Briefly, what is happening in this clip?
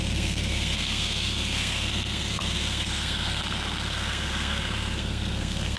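Meatballs in sauce sizzling in a hot frying pan, with a few light clicks of a wooden spoon against the pan as they are scooped out.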